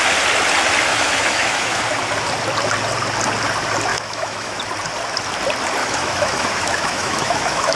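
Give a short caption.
Shallow river flowing steadily over rocks and riffles. Faint high chirps repeat over the water for the first two-thirds.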